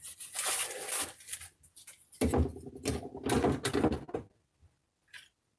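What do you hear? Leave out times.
Loose parts of a desk-mount monitor arm being handled on a table: scattered sharp clicks and knocks of metal pieces, with short rustles in between.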